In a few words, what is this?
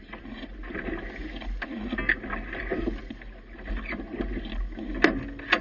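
wind and water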